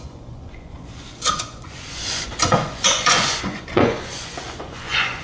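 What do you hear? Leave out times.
Irregular metal clanks, knocks and rattles from a car's exhaust pipe and muffler being worked loose and handled by hand.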